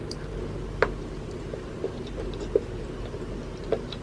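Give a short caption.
A person eating: chewing and biting, with scattered sharp clicks of a metal fork and spoon against a ceramic plate and bowl.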